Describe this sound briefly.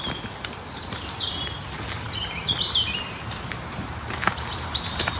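Songbirds singing in short chirps and trills, with irregular footsteps crunching on a gravel drive.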